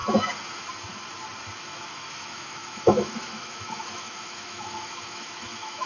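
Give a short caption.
Sawmill band saw running with a steady hum while logs are fed through it and sawn into slabs.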